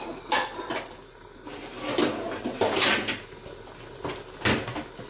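Kitchen knocks and clunks: four or five sharp hits about a second apart, as of cupboard doors, bowls or utensils being handled, with a brief rushing scrape near the middle.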